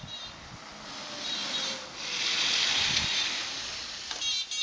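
Renault Twizy electric car driving past on paving stones: tyre noise swells as it approaches, is loudest around the middle, then fades, with no engine sound. A few short high-pitched beeps come near the end.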